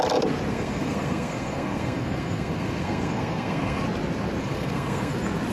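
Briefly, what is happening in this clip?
Traxxas TRX-4 radio-controlled scale crawler working over rock: short bursts of drivetrain whirring and chatter with tyres scraping on stone.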